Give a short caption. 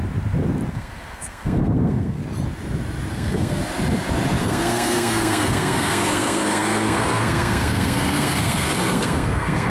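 A car driving past close by.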